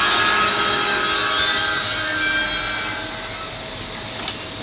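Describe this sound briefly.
Passenger coaches of a Trenitalia regional train rolling slowly to a stop.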